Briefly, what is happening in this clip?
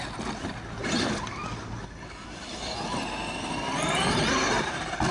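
Traxxas X-Maxx RC monster truck's brushless electric motor whining, rising and falling in pitch as the truck accelerates and slows again and again.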